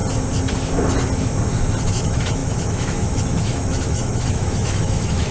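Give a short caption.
Sharpie permanent marker writing on paper in short, irregular strokes, over a steady low hum.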